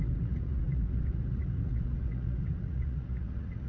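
Steady low rumble of a car driving, heard from inside the cabin, with a faint light ticking about three times a second.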